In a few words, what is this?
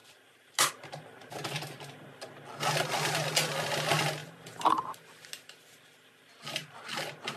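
sewing machine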